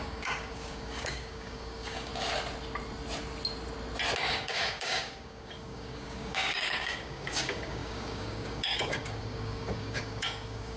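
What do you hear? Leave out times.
Metal hand tools and bolts clinking and knocking against the steel subframe and lower control arm, in irregular clusters of sharp clicks, while the control-arm mounting bolts are fitted.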